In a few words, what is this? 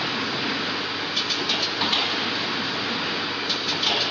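assembly machine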